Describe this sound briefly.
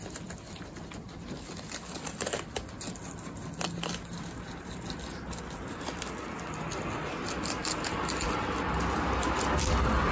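Guinea pigs chewing and tearing lettuce leaves: a run of faint, quick crunches and crinkling leaf rustles.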